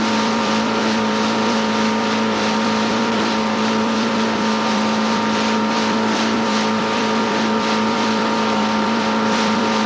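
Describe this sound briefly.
Outboard motor running at a steady throttle, a constant droning hum with a wash of water and wind noise.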